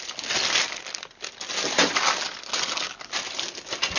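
Clear plastic bags of model-kit parts crinkling and rustling in irregular crackles as hands rummage through them in a cardboard box.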